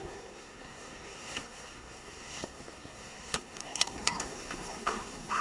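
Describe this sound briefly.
Soft rasping strokes of cheese rubbed on a metal box grater.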